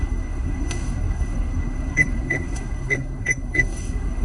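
Touch-confirmation beeps as the climate-control buttons on an aftermarket Android touchscreen head unit are tapped. There are five short, high beeps, two and then three, each about a third of a second apart.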